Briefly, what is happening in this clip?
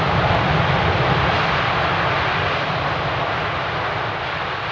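Emirates Airbus A380-861's Engine Alliance GP7200 turbofans running in reverse thrust on the landing rollout on a wet runway.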